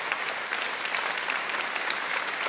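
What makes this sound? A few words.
applause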